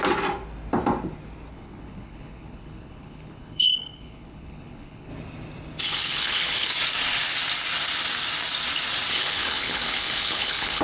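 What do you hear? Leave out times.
Raw beef filet laid into a hot, square, copper-coloured nonstick skillet on a gas flame.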